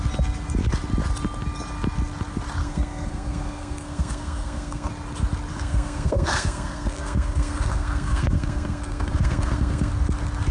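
Microfiber towel rubbing and buffing a car's side window glass and door trim, with many irregular low thumps and knocks of hand and phone handling and a few brief sharper scrapes. A steady low hum runs underneath.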